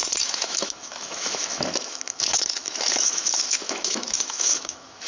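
Handling noise from a phone held in the hand: irregular scraping, crackling and clicking of fingers against the phone near its microphone, loudest about half a second and two and a half seconds in, over a steady high hiss.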